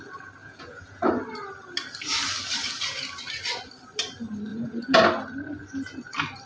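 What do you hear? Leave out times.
A metal ladle stirring watery masala gravy in a metal kadai.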